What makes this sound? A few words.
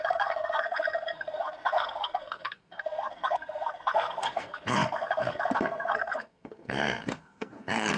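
puppet voice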